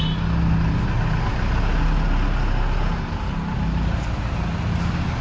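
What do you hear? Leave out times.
Steady engine and road rumble of a vehicle moving through city traffic, with short horn toots sounding a few times.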